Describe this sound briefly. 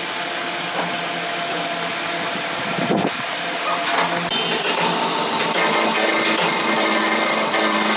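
Wood lathe running with a steady hum.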